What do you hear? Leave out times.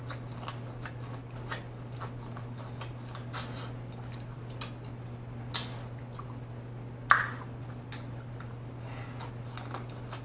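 Biting and chewing corn on the cob: irregular crunches and clicks as the kernels are bitten off.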